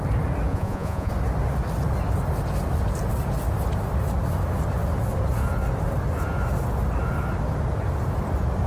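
A steady low outdoor rumble, with a bird giving three short calls about halfway through, each less than a second after the last.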